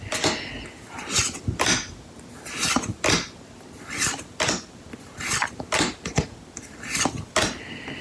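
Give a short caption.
Pokémon trading cards being flipped through by hand, one card slid from the front of the stack to the back at a time.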